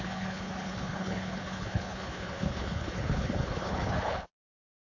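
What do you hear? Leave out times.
A car engine idling steadily, with irregular low rumbling over it.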